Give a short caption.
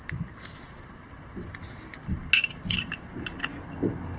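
Scattered metallic clinks and clicks of hand tools and small metal parts being handled on a workbench while a die stock threads a carburettor throttle elbow.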